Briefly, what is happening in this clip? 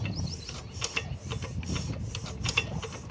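Irregular metallic clicks and knocks from a green single-cylinder stationary diesel engine being turned over by hand at its flywheel.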